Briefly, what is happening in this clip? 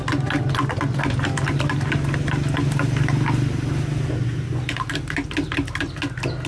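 Metal spoon beating eggs in a ceramic bowl.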